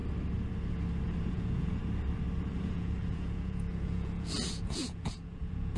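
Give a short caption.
Yamaha motorcycle engine running steadily while riding at moderate speed, its pitch drifting gently with the throttle.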